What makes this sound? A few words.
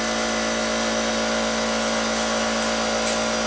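air hose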